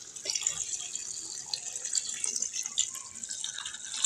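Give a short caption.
Chicken stock (yakhni) poured from an aluminium pot through a wire-mesh strainer into a pan of onions, tomatoes and spices.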